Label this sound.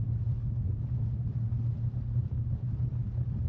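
jet boat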